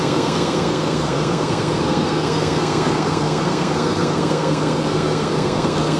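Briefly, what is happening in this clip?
Heavy rain pouring steadily, with the steady hum of jet airliner engines.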